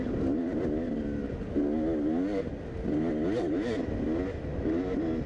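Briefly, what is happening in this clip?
Dirt bike engine being ridden hard on a dirt trail, revving up and dropping off again and again through the gears and throttle changes, with occasional short knocks.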